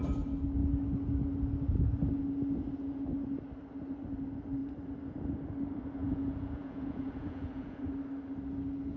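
Steady mechanical hum holding one constant pitch over a low rumble, with a brief sharp click about a third of half a second in.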